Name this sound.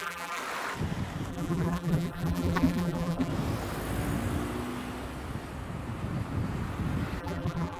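waves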